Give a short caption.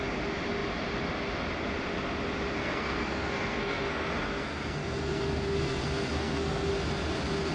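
Airbus A340-600's four Rolls-Royce Trent 500 jet engines running at low thrust while the airliner taxis.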